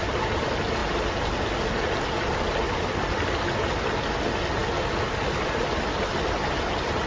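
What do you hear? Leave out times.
Steady rushing water, a waterfall ambience that runs evenly without any change or distinct events.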